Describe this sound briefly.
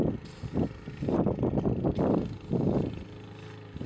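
Aerosol can of foaming coil cleaner hissing in spurts as it is sprayed onto an air-conditioner condenser coil. Loud, irregular low rumbles run throughout.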